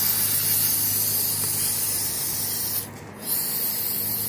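Aerosol brake cleaner spraying into a reusable oil filter housing in a steady hiss. It breaks off briefly about three seconds in, then sprays again until near the end.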